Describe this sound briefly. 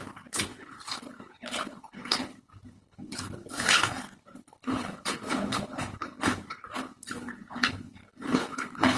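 Close-miked chewing and lip-smacking of a person eating rice by hand, a run of irregular wet smacks, with fingers squishing rice on a steel plate between mouthfuls.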